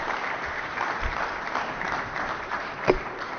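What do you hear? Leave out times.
Audience applauding.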